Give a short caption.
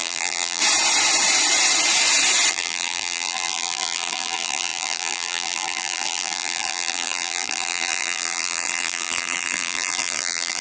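Small handheld hair dryer running steadily, its fan motor and airflow giving a loud, even whoosh with a thin steady whine.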